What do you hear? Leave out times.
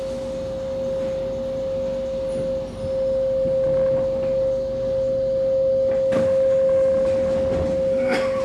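Steady, high-pitched electrical whine from an MRT train's onboard equipment, held at one pitch while the train stands on the elevated track, with a low rumble beneath and a few sharp clicks.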